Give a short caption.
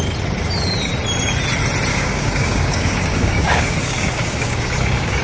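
Steady wind rumble on the handlebar-mounted action camera's microphone while riding a bicycle along a street, mixed with road and traffic noise.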